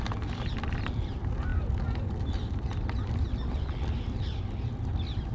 Gladstone Park, Dollis Hill House - bicycle ride, parakeets vs crows, tennis courts
England, United Kingdom, 20 November 2021